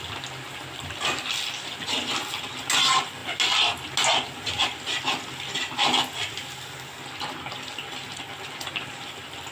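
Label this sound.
spatula and wok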